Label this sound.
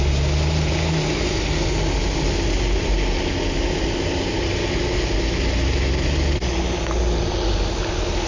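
ambient noise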